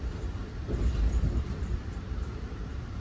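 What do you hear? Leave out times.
Passenger train running at speed, heard from inside the coach.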